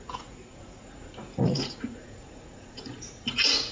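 Mouth and handling noises of someone tasting a piece of set gelatin. There is a soft sound about one and a half seconds in, then a short, sharp breathy noise near the end, the loudest sound, as the piece goes into the mouth.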